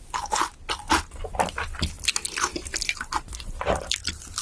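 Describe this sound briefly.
Close-miked crunching and chewing of crisp fried chicken: rapid, irregular crackles of the crust being bitten and chewed.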